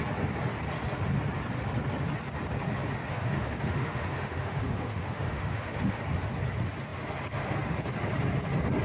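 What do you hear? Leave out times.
Thunderstorm downpour: heavy rain pouring steadily onto terracotta roof tiles and a ridged sheet roof.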